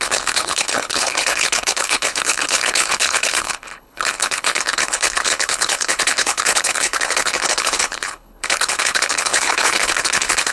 Sound effects > Objects / House appliances
GAMEMisc-Blue Snowball Microphone, CU Dice, Shake, In Cup Nicholas Judy TDC
Dice being shaked in a cup.
cup, foley, shake, Blue-brand, dice, Blue-Snowball